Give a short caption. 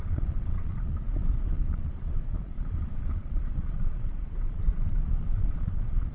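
Wind buffeting the camera microphone as a steady low rumble.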